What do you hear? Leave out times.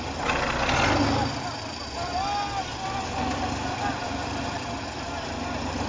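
Kirovets K-700 tractor's V8 diesel engine running steadily.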